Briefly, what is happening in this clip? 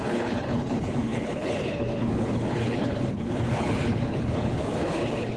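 Double-stack intermodal container train's well cars rolling past close by: a loud, steady rumble of steel wheels on rail, with repeated clicks as the wheels cross rail joints and a faint wavering high-pitched wheel squeal.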